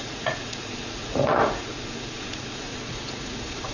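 Zucchini pancakes sizzling steadily in hot oil in a nonstick frying pan. A spatula knocks on the pan twice near the start and scrapes across it more loudly about one and a half seconds in, as it presses the batter flatter.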